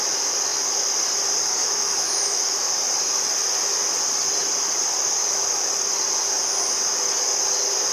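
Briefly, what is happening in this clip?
Steady outdoor insect chorus: a continuous high, even trill that never breaks.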